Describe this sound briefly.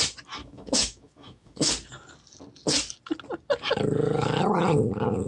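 Pet dog vocalizing to beg for watermelon: a few short, sharp huffs.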